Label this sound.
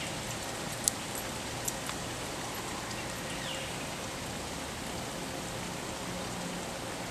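outdoor ambience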